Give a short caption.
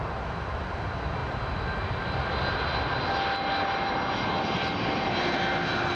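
Boeing 787's GE jet engines, first heard close by as the airliner taxis, a loud steady engine sound with a strong held tone. After an abrupt cut.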